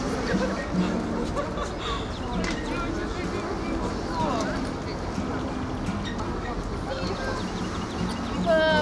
MIC Cathedral yard, A BOY PLAING GUITAR
Moscow Immaculate Conception Catholic Cathedral yard, A boy plaing guitar, Family Day